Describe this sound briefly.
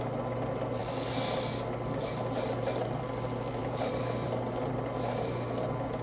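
A few small clicks as a small round cutter is fitted into a drill press chuck by hand.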